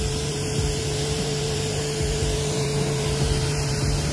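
Aimex D7 1800-watt electric pressure washer running with its water jet fanned out into a wide spray: a continuous, even hiss of high-pressure water over a steady motor hum.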